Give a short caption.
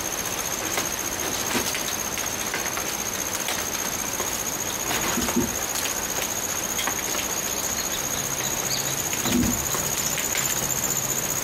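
Light rain in rain-forest foliage: a faint steady hiss with scattered drops falling irregularly.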